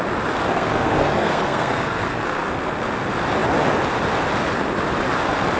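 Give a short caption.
Paraglider variometer beeping in several runs of short, high beeps, some opening with a rising chirp, the tone a vario gives in lift. Under it, a loud steady rush of wind over the microphone from the flight.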